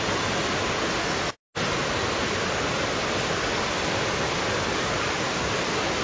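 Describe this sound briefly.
Mountain stream rushing over rocks and a small waterfall: a steady, even rush of water.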